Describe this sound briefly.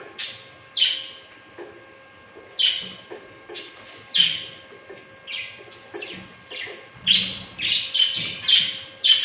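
A colony of budgerigars chirping and warbling.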